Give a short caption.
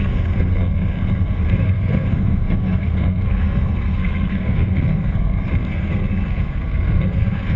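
1951 Packard's straight-eight engine running steadily, picked up by a camera mounted on the hood, with some wind on the microphone.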